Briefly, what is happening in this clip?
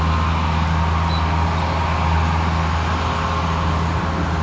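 Bobcat 873 skid steer's diesel engine running steadily while it works an EZ Mow 72-inch brush cutter through grass and undergrowth: a deep, even hum with a thin, steady whine over it.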